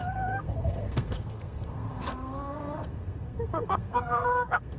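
Chickens clucking and calling. A short call comes at the start, a longer drawn-out call about two seconds in, and a louder, wavering call near the end.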